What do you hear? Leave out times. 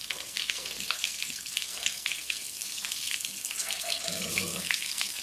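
Tap water running steadily from a wall faucet and splashing onto a wrist and a wristwatch, a continuous hiss.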